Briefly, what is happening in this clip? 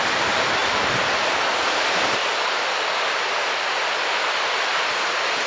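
Ocean surf breaking on a beach: a steady rush of whitewater.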